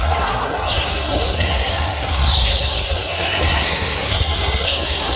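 Players' court shoes squeaking on a wooden sports-hall floor during a handball match, several short high squeaks, with a few sharp knocks of a handball bouncing and players running, echoing in a large hall.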